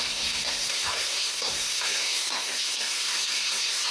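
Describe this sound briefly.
Minced garlic, ginger and green onion sizzling and crackling in hot oil in a wok, stirred with a metal ladle that scrapes and knocks against the pan.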